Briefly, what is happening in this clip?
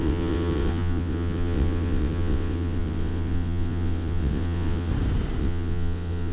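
Yamaha MT-10's crossplane inline-four running through an Akrapovic exhaust while riding. The engine note climbs with the throttle and drops back in quick steps at the quickshifter gear changes, several times over.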